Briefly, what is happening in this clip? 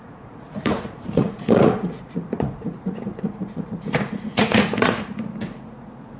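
Gray VVF electrical cable being handled on a work board and cut with the cutter of a blue-handled electrician's wire stripper: scattered clicks and knocks.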